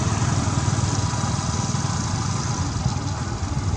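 Steady low rumble of an idling engine, unchanging throughout.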